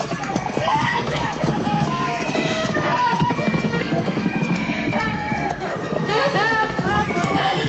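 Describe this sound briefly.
Horse hooves clattering on a hard dirt lane as a rider gallops through, under continual screaming and wailing of women and children.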